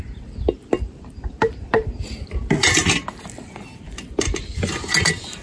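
Wooden rice paddle tapping and scraping against a metal hangō mess tin and metal plates as cooked rice is dished out: scattered light knocks and clinks, with louder clattering scrapes twice.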